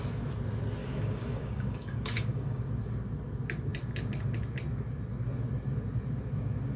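Steady low hum, with a few light clicks about two seconds in and a quick run of four or five clicks around the middle.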